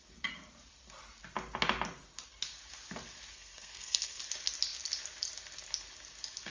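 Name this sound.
frying pancake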